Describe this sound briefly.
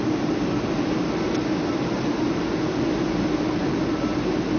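Steady cabin noise inside a Boeing 737-400 in flight: the hum of its CFM56 turbofan engines mixed with the rush of air past the fuselage.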